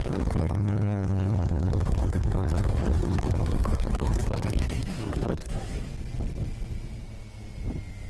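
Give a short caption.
Small multirotor drone's electric motors and propellers running very loud and steady, heard from a camera mounted on the drone, with a low hum under a broad buzz.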